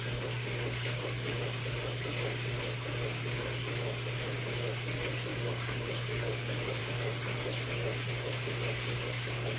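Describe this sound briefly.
Electrolux top-load washing machine draining before its spin cycle: the drain pump hums steadily while water rushes out of the tub.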